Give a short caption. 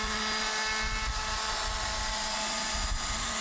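Compact trim router running steadily, its bit cutting into an end-grain hardwood cutting board, with the motor's whine shifting a little as the cut loads it.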